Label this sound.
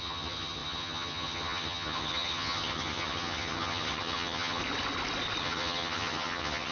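running water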